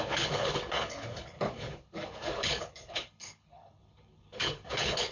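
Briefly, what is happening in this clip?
Dishes and cutlery clattering and clinking in a kitchen sink as they are washed by hand.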